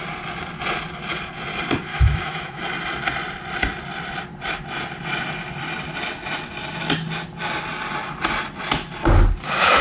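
A pen scratching along a rocket body tube as lines are drawn on it, with light handling knocks. A sharp, louder knock comes about nine seconds in, followed by louder rustling of the tube being handled.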